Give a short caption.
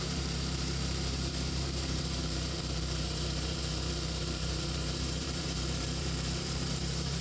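Tricycle (motorcycle with sidecar) engine running steadily while under way.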